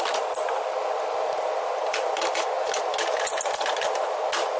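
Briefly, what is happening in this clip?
Irregular clicks, taps and knocks of hard plastic Nerf blaster parts and a small screwdriver being handled and fitted together.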